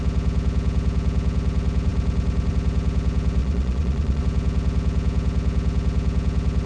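A steady low hum pulsing evenly, about eight times a second, without change.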